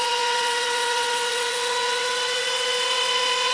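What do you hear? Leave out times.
A few light clicks of a chisel on wood.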